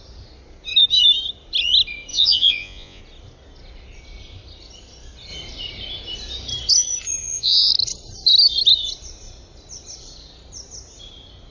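Small birds chirping and twittering: a short burst of quick chirps near the start, then a longer, louder run of high chirps and trills in the second half.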